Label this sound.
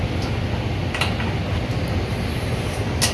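ratchet wrench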